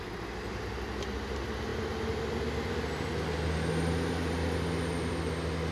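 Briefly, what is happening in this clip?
Alstom Coradia LINT diesel multiple unit pulling away from a station.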